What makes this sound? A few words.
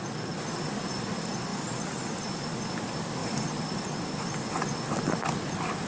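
screwdriver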